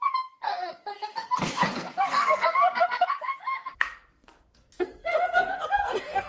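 People laughing hard in quick repeated bursts, with a short break about three and a half seconds in before a second stretch of laughter.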